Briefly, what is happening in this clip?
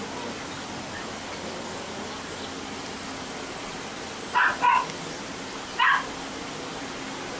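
A dog barking in short, sharp barks.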